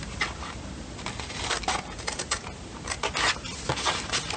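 Scissors cutting card, a few faint, short snips spread through a few seconds.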